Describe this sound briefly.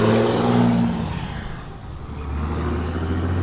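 Ram 3500 pickup with a new South Bend dual-disc clutch, its engine pulling away and accelerating past, rising to a peak.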